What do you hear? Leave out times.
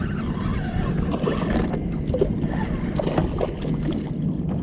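A spinning reel is cranked steadily as a fish, a ladyfish, is reeled in. Its whir wavers over a steady low rumble of wind on the microphone and water against the kayak.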